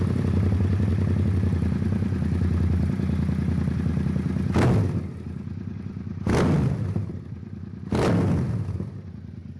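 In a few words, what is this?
motorcycle exhaust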